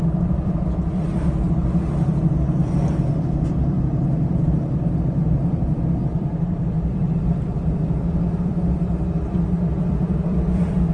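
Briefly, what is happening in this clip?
A pickup truck's engine running and its tyres on the road, heard as a steady drone from inside the cab while driving at a steady speed.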